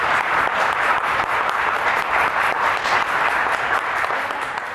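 Audience applauding, a dense round of clapping that dies away near the end.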